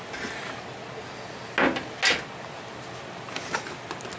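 Two sharp clinks about half a second apart, then a few faint ticks: hard parts inside the opened-up turntable's mechanism being handled and knocked.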